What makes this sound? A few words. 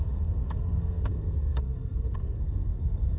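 car interior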